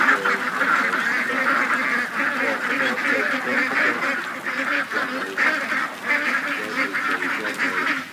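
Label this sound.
duck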